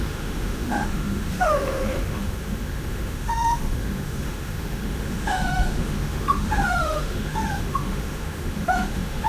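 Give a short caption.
A cat meowing over and over.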